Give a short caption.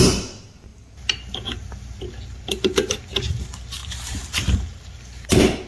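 A hammer peening over a steel rivet head on a cast-iron tobacco cutter set on a steel block, metal on metal.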